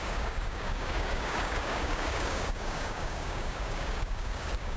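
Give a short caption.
Wind buffeting the microphone over a steady wash of ocean surf, a loud, even rushing noise with a heavy low rumble.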